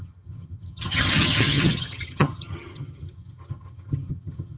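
Seawater rushing in through an open transducer through-hull fitting in a boat's hull for about a second while the blanking plug is swapped for the transducer, followed by a single sharp knock as the transducer goes home.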